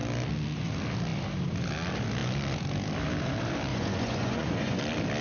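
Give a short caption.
ATV racing engines running hard, revving up and down with rising and falling pitch as the quads race around a dirt track.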